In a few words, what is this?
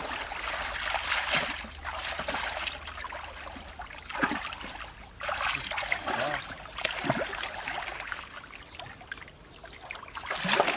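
water splashing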